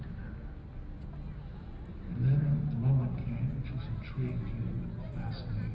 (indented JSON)
{
  "title": "National Chiang Kai-shek Memorial Hall, Taipei - June 4th event activity",
  "date": "2013-06-04 19:31:00",
  "description": "The Gate of Heavenly Peace., Sony PCM D50 + Soundman OKM II",
  "latitude": "25.04",
  "longitude": "121.52",
  "altitude": "8",
  "timezone": "Asia/Taipei"
}